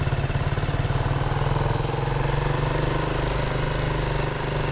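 Motorcycle engine running steadily while being ridden at road speed, heard from the rider's seat as a constant low engine note.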